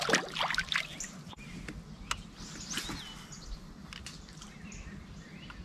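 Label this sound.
water splash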